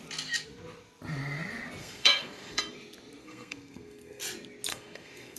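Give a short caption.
Scattered light clicks and taps of wooden chopsticks and tableware against a porcelain plate and a ceramic dipping dish.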